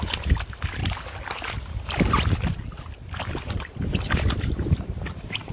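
Riding boots squelching and sucking in wet mud, an irregular run of sloppy wet steps and pulls.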